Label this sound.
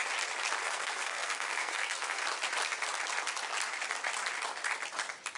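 applause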